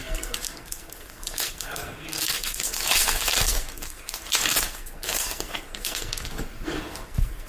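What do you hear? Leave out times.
Foil-wrapped trading-card packs being torn open and their wrappers crinkled, in irregular crackly bursts, as the hockey cards are pulled out of a freshly opened hobby box.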